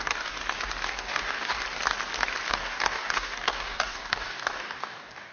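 Audience applause: many people clapping, dense at first, then thinning and fading away about five seconds in.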